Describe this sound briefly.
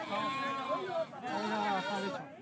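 A young goat or sheep bleating several times, its calls wavering in pitch, with people's voices behind.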